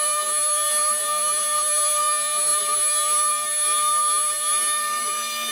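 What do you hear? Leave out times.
CNC router spindle running at a steady high whine while its fine tapered end mill carves a relief into wood, with a hiss of cutting over the tone.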